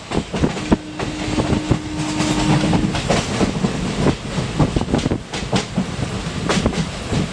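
Moving train heard from its own coach: steady running rumble with frequent sharp clatters and knocks from the wheels on the rails. A thin steady whine sounds over it for a couple of seconds, starting about half a second in.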